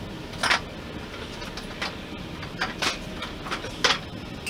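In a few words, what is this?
plywood handling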